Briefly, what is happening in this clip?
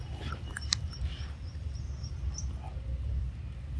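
Outdoor forest ambience.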